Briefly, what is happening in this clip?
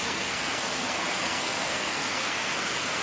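Rain falling steadily, an even hiss with no letup.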